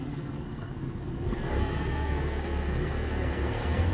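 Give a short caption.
Motorcycle engine ticking over while stopped.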